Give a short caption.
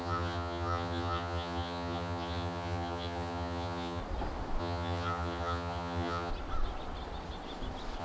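Crows cawing in short runs of three or four calls, several times over, above a steady low rumble.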